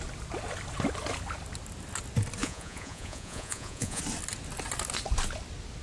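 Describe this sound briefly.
Small irregular splashes and sloshes of water from a hooked fish being played and netted at the edge of a jetty, over a low rumble of wind on the microphone.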